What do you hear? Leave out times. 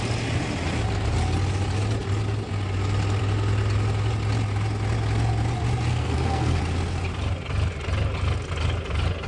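Tractor diesel engine running under way, heard close up from the driver's seat.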